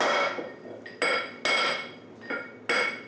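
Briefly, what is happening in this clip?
Hammer blows on a steel part, each leaving a short metallic ring.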